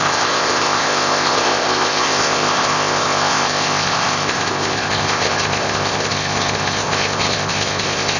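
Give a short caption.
The Skybolt biplane's engine running steadily on a ground test.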